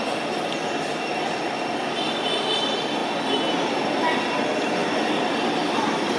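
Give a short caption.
Steady outdoor background noise: an even, continuous hiss with faint high steady tones and no distinct events.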